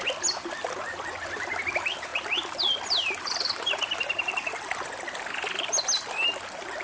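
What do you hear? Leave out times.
Domestic canary singing continuously: fast trills of repeated notes and quick rising whistled sweeps, over a steady trickle of running water.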